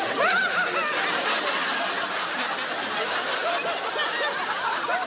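Studio audience laughing together, many voices at once, a steady wave of laughter after a punchline.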